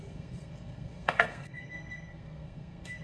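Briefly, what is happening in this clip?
Stainless steel biscuit cutter clinking as it is set down on a wooden board.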